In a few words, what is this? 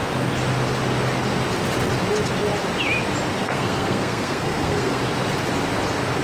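birds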